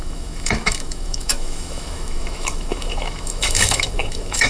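Close-miked mouth sounds of eating spicy instant ramen noodles: slurping the noodles in and chewing, with scattered sharp clicks.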